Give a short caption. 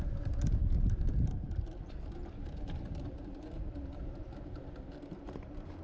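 Redcat Ascent Fusion RC rock crawler driving over rocks: a faint wavering hum from its brushless motor, with many sharp clicks and crackles from stones under the tyres.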